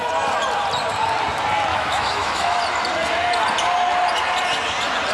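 Live basketball game sound: many overlapping voices from the crowd and court, with the ball bouncing on the hardwood. It starts abruptly and holds steady.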